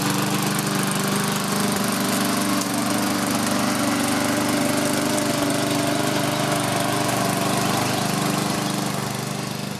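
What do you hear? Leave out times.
Walk-behind rotary push mower's small gasoline engine running steadily as it mows dry, dusty grass.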